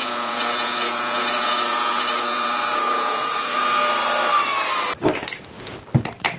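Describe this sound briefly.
Table saw cutting 3/4-inch plywood, trimming the corners off a blank to round it into a 14-inch circle.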